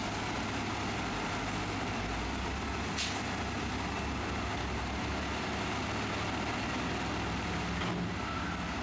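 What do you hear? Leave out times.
Heavy diesel earthmoving machinery running steadily with a deep engine rumble.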